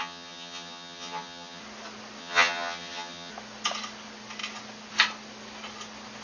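Scattered sharp clicks and taps of screws and hand tools against the parts as screws are fitted into the rod support of a 3D printer's Z axis, the loudest about two and a half seconds in. A faint steady hum runs underneath.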